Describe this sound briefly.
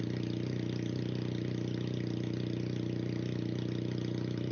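Benelli 302S's 300 cc parallel-twin engine running in gear on a rear stand, turning the newly fitted chain and spinning the rear wheel. It idles steadily.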